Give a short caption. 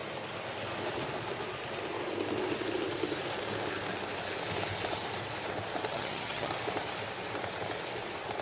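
HO-scale Fleischmann class 39 model steam locomotive and its train of coaches running along the layout track: a steady rolling noise with clicking of wheels over the rail joints.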